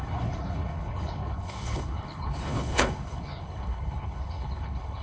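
Soft rustling from blue painter's tape being handled and pressed onto the truck's fender, over a steady low background rumble, with one sharp click about three seconds in.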